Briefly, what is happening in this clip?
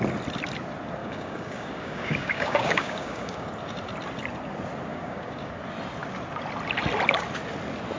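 Footsteps wading through shallow water and over wet gravel in rubber waders: a few irregular sloshes and crunches.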